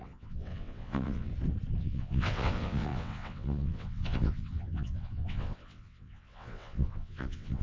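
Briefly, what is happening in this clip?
Wind rumbling on the microphone, with water sounds on a small boat at sea.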